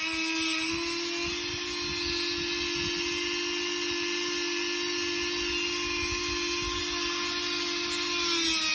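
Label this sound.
rotary tool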